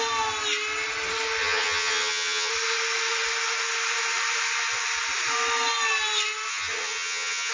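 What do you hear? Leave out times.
Homemade CNC router running, its blue rotary-tool spindle giving a steady high-pitched whine over a dense hiss. Short pitch sweeps.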